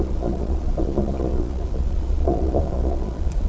얼음된 호수 위에 겨울 일출 dawn hits the frozen lake ice